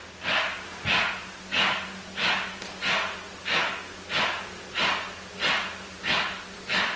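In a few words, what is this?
breathing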